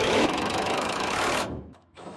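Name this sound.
impact wrench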